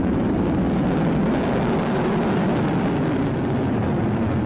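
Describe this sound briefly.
Rocket engine exhaust noise from a sea-launched rocket climbing after lift-off.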